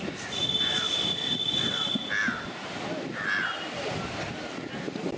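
Crows cawing several times over a steady outdoor background of wind and distant voices, with a steady high-pitched tone for about two seconds early on.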